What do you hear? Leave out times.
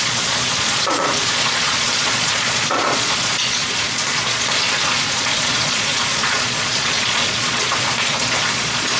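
Beef and mushrooms sizzling steadily in a stainless steel skillet, browning over high heat, with a few sharp clicks and knocks scattered through.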